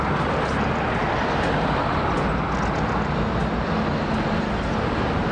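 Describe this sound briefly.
Street traffic with a red double-decker city bus's engine running as the bus moves slowly past, cars going by in front of it. The sound is a steady rumble of engine and road noise.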